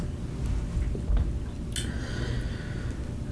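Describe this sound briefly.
Close-up eating sounds: a metal fork twirling spicy instant noodles in a glass bowl, with a few short sharp clicks of the fork against the glass and quiet breathing.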